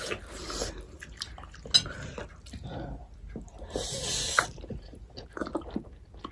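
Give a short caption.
Close-up wet chewing and slurping of spicy Korean instant ramen noodles.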